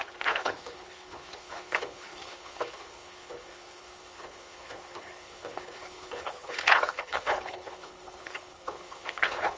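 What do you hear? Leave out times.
TCC-EASY 2 roll laminator running after the run button is pressed.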